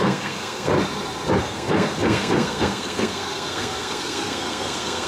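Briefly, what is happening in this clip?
BR Standard Class 4 2-6-4 steam tank engine pulling away with its train.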